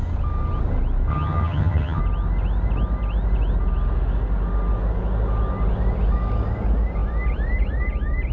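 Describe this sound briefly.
Crawler bulldozer's diesel engine running under load as it pushes earth, a heavy low rumble.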